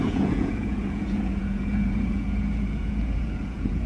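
An engine running steadily at idle, a constant low hum with a faint higher tone above it.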